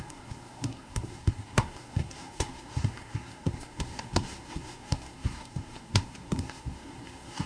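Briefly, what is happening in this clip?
Hands patting and pressing an oiled sheet of börek dough flat on a wooden board.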